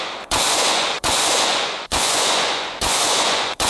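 9mm handgun fired again and again at a steel padlock: five shots about a second apart, each trailing off in a long echo.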